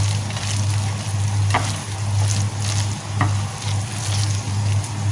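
A spatula stirring and scraping a thick mix of shredded chicken and yogurt around a glass bowl, with a couple of sharper taps against the glass. A steady low hum runs underneath.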